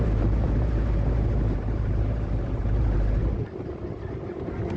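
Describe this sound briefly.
Small wooden boat's engine running steadily.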